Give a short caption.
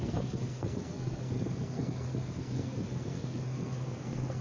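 Evaporative room air cooler's fan running.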